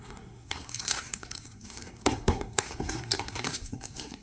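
Crinkling plastic wrapping and rustling cardboard and booster-pack packaging being handled, in irregular small crackles and taps.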